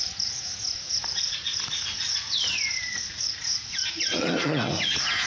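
A steady, high insect chorus of trilling chirps, with a bird giving a call that glides downward about two and a half seconds in. Near the end, quick bird chirps come over a louder muffled rustle.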